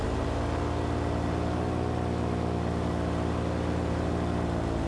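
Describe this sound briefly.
Paramotor's two-stroke engine and propeller running steadily in flight, heard close up from the pilot's seat.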